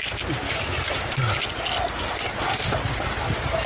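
Low, short grunts from a person making animal-like noises, twice, over rustling and small clicks of things being handled on the ground.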